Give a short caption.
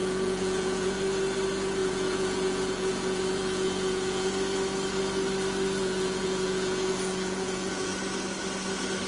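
Electric-motor-driven wood grinding machine (sawdust pulverizer) running steadily under load as wood shavings are fed into its hopper: a loud, even mechanical drone with a steady hum.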